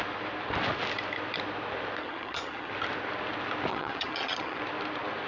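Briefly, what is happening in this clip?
Plastic Lego bricks being handled and pressed together: irregular small clicks and knocks.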